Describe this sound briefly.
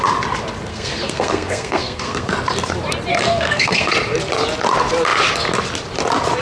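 Pickleball paddles striking the hollow plastic ball on several courts at once: an irregular run of sharp pops throughout, with people talking in the background.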